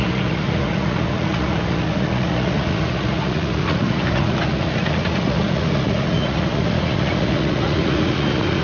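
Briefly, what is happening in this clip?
Suzuki Jimny's 1.5-litre four-cylinder petrol engine running at steady, unchanging revs as the SUV crawls over a dirt off-road track.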